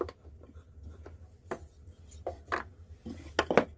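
Wooden parts of a handmade model machine gun being handled and set in place, knocking against the wooden body and the tabletop: a few scattered wooden knocks, the loudest pair near the end.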